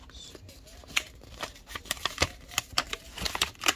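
A small cardboard box being handled and opened, its flaps and a paper warning card rustling with many sharp little ticks. The rustling gets busier over the last two seconds.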